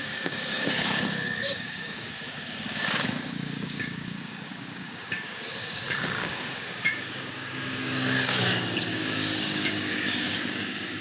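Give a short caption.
Rubber inner tube scraping and rubbing against a tractor's rear tyre and rim as it is pushed in by hand, with a few light knocks.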